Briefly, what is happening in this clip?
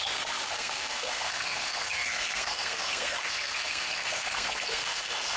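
Steady hiss of running water, with short high chirps scattered through it.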